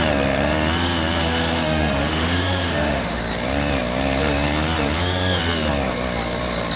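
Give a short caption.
Small air-cooled two-stroke mini tiller engine running under load as its tines churn soil frozen beneath the surface, its speed rising and falling continually as the blades dig in and free up.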